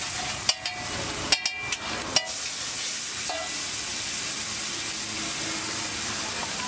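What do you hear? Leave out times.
Chopped onions and tomatoes sizzling in oil on a large flat griddle (tawa). A metal spatula scrapes and clacks against the griddle in repeated clusters as the mix is stirred and chopped.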